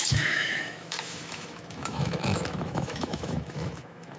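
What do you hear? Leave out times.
Handling noise as a mug and a phone are moved about: a few sharp knocks and clicks, with stretches of rustling and scraping.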